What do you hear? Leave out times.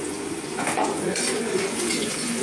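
Metal spatula stirring and scraping sliced onions and green chillies around a steel kadhai, knocking against the pan a few times, while they sizzle in hot oil.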